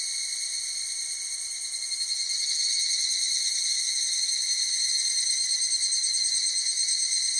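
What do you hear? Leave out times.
A steady, high-pitched insect chorus singing without a break.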